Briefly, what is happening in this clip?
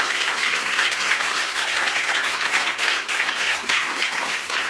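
Audience applauding steadily, many hands clapping together.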